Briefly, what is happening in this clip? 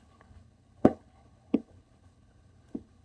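Close-up chewing and crunching of lettuce salad and steak.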